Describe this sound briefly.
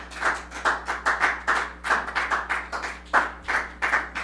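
A small audience applauding, with separate hand claps heard distinctly.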